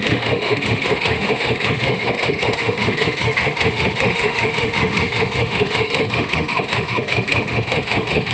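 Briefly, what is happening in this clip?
Small fishing boat's engine running steadily at an even speed, a fast regular chugging that holds constant throughout.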